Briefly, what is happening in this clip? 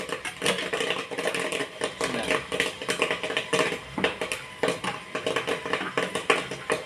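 Popcorn kernels popping in the stirred kettle of a popcorn machine: a dense run of quick, irregular pops over a steady hum from the machine.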